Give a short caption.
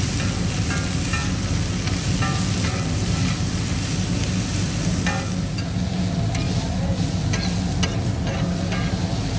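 Sliced onions and green capsicum sizzling on a large flat iron tawa, stirred and tossed with two metal spatulas that scrape and click against the pan.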